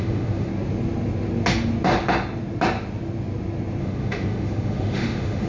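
A heavy butcher's cleaver chopping through a mutton carcass on a wooden butcher's block: four sharp chops in quick succession over about a second, then a fainter knock a couple of seconds later. A steady low hum runs underneath.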